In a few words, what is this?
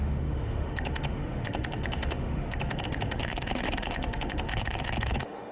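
clicks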